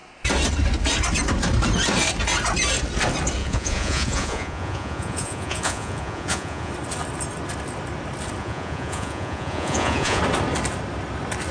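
Film sound mix of people getting out of a car: a low in-car rumble that stops about three and a half to four and a half seconds in, then keys jangling, car-door clicks and thuds and footsteps over a quiet ambience of light city traffic and pedestrians.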